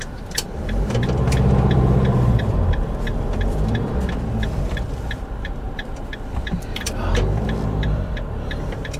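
Motorhome engine heard from inside the cab, its note rising as it pulls away through a roundabout about half a second in and again near the end, with the turn indicator ticking steadily.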